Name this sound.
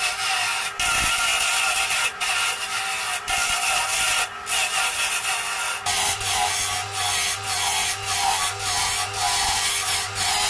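wood lathe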